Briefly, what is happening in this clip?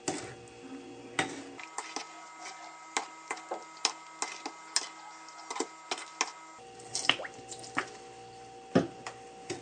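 Wooden spatula stirring a wet mix of sliced tangerines and sugar in a glass bowl, with squelching and many sharp knocks and clicks against the glass.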